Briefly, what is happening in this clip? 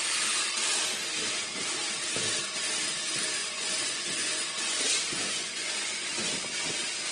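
Metal lathe running with a pump impeller in the chuck.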